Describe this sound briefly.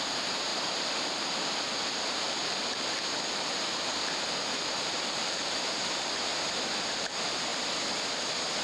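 Whitewater river rapids rushing, a loud, steady noise of fast water over rocks.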